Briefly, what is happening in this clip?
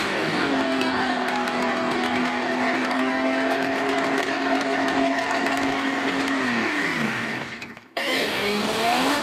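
Engine of a vintage three-cylinder Ski-Doo Blizzard snowmobile running steadily.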